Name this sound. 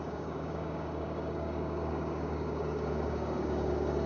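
truck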